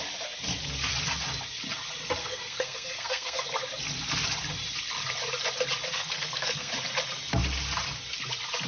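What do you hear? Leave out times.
Tap running hot water into a sink, rinsing thin puppy mush down the drain. A few dull thumps sound over the rush of water.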